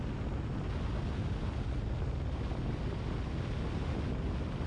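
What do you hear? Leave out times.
Steady wind buffeting the microphone over the rumble of a moving road vehicle, heaviest in the deep lows.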